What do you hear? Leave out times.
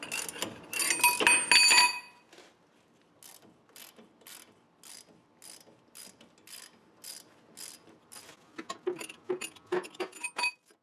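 Hand socket ratchet clicking as 15 mm bolts holding the wheel-bearing hub to the steering knuckle are worked loose, with louder metallic clicks and clanks for the first two-thirds.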